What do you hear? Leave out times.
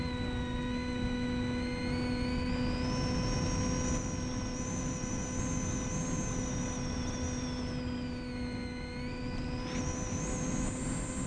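Brushless electric motor and propeller of an EasyStar RC model plane, heard from a camera on board: a steady droning hum over air rush, with a high whistle slowly rising and falling in pitch.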